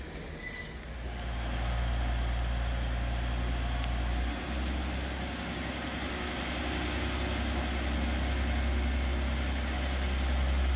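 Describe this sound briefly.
A diesel multiple unit in EMR Regional livery rolls past on the rails.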